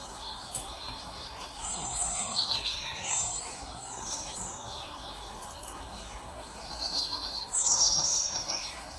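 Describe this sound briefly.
Songbirds chirping and warbling in short scattered phrases over a steady background hiss.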